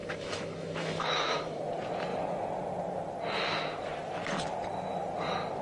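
A man sighing and breathing heavily: three breathy exhalations, the first, about half a second in, the loudest, with a faint sharp click about halfway through, over a steady low hiss.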